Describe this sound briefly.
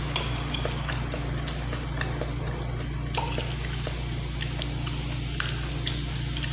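Wet chewing and light clicks of a metal spoon against a ceramic bowl of rice, over a steady low hum.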